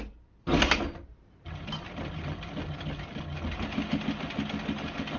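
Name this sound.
sewing machine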